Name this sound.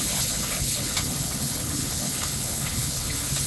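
griddle sizzle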